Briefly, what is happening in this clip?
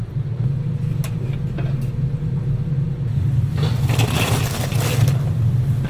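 Metal spatula scraping and knocking against a large cast-iron cauldron (gamasot) as boneless fried chicken pieces are tossed in sticky sweet-and-spicy sauce.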